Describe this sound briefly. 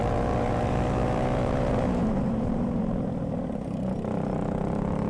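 Racing kart engine heard from onboard, running hard: its pitch climbs steadily along each straight and drops sharply when the driver lifts for a corner, several times over.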